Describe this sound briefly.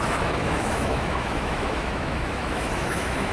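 Sea surf washing onto the beach in a steady roar of breaking waves.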